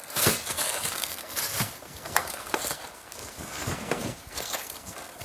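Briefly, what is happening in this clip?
Packaged goods being handled and put away into a refrigerator: crinkling packaging with irregular clicks and knocks as items are set down.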